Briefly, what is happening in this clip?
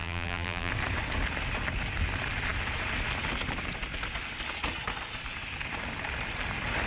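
Mountain bike riding fast downhill over a trail of dry fallen leaves: a continuous crackling rush of tyres through the leaves with small knocks over bumps, and wind rumbling on the camera microphone.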